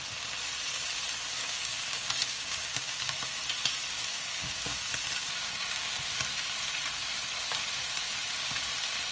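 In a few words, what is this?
frying food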